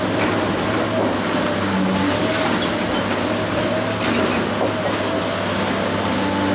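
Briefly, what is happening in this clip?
Large hydraulic demolition excavator working: its diesel engine runs steadily under a hydraulic whine that wavers a little with load. A few sharp knocks and cracks break in along the way.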